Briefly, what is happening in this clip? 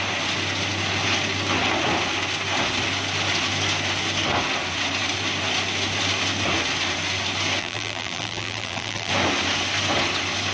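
Three-phase electric coconut husk shredder (VM1000) running under load, with a steady motor hum beneath a constant grinding rush.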